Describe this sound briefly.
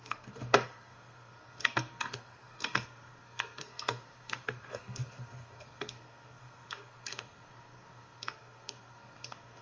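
Irregular clicking of a computer keyboard and mouse, tapped in scattered runs.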